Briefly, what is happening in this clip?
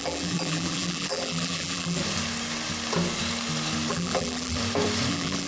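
Sliced onions sizzling steadily in oil and butter over medium heat in a stainless steel sauté pan, stirred with a wooden spatula that gives scattered light clicks and scrapes against the pan.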